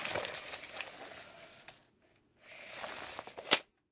Measuring tape - pulling out and retracting.